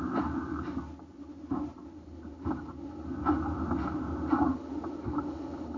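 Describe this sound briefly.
Soviet L-class steam locomotive rolling toward the camera along the track, a low rumble with irregular knocks and clanks that grows steadily louder as it closes in.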